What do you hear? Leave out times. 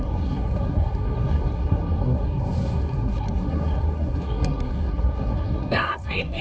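Steady low rumble of a car heard from inside its cabin.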